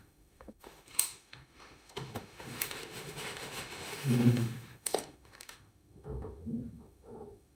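Plastic tea packaging crinkling and dry loose-leaf green tea rustling as hands dig into it, with scattered sharp clicks. A brief low-pitched sound comes about halfway through, followed by a few light taps.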